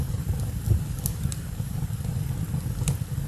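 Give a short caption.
Wood fire crackling, with sparse sharp pops scattered throughout over a steady low rumble.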